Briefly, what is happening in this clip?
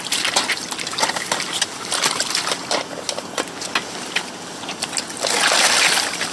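Wet crackling and splashing of a mass of small fish flapping in the bag of an under-ice seine net and being scooped out with a dip net, water dribbling off them.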